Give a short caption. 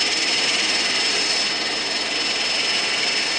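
Cessna Caravan single-engine turboprop running on the ground.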